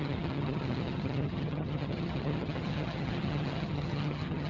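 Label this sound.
wind noise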